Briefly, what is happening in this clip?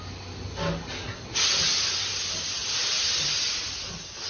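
C11 steam tank locomotive pulling away with its train.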